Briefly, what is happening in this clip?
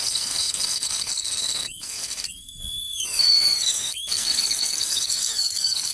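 Hand-held Dremel rotary tool with a small cutting disc cutting freehand through a sheet-metal lathe panel about 1.6 mm thick.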